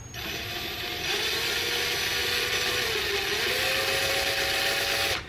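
Cordless drill running with its bit pressed into the bottom of a ceramic pot. The motor whines steadily, its pitch sags briefly under load about midway and recovers, then it stops suddenly near the end. The bit is not getting through the pot.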